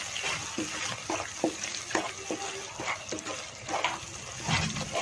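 Wooden spatula stirring thick onion-tomato masala in a pan, giving irregular wet squelches and scrapes.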